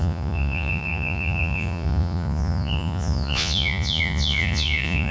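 A songbird singing: a fast trill about half a second in, then, past the middle, a run of about five quick notes that each sweep down in pitch, with a trill beneath them. A steady low rumble underlies it all.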